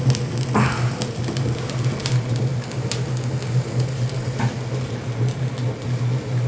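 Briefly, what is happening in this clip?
Small homemade Stirling hot-air engine running steadily: a constant low hum with an even hiss and scattered light ticks.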